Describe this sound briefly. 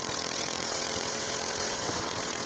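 Small engine of a homemade go-kart running as the kart drives along, a steady loud drone whose pitch shifts as it speeds up and slows.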